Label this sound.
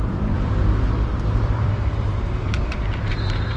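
vehicle engine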